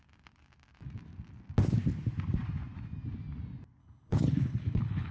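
Two aerial firework shells bursting about two and a half seconds apart. Each is a sharp bang, then a second smaller bang, then a fading low rumble with crackle.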